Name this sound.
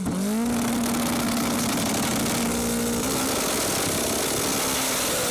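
race car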